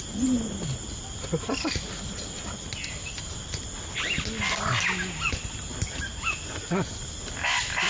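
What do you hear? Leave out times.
Short grunting and humming vocal sounds from people eating.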